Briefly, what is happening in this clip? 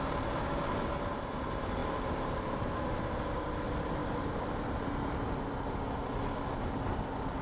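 Motorcycle engine running at a steady cruise, with a few faint steady tones, under heavy wind rush on the microphone while riding.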